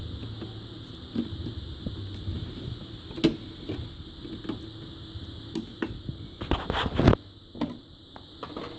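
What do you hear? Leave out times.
Hands plugging cable connectors into an LCD TV's main board: scattered small plastic clicks and rustles.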